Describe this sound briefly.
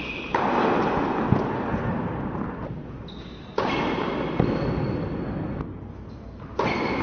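Tennis rally on an indoor hard court: sharp racquet strikes and ball bounces, with sneaker squeaks from players moving. The hits ring on in the large hall.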